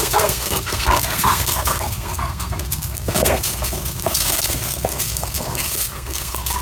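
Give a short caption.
Great Dane panting while moving over dry leaf litter, with many short crackles from the leaves underfoot.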